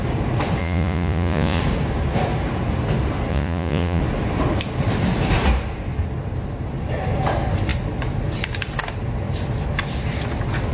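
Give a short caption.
A steady low rumble throughout, with scattered short knocks and clicks.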